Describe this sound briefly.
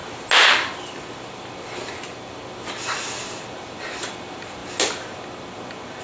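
Two sharp hand slaps or claps from signing.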